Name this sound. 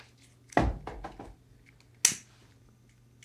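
lighter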